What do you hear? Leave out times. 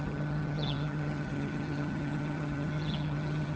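A vehicle engine running steadily.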